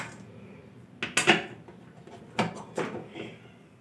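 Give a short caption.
Sharp clicks and knocks from a screwdriver and the plastic base of a mixer grinder being handled as the base's screws are put back and tightened.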